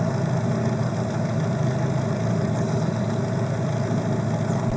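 A small boat's outboard motor running at a steady speed while the boat is under way.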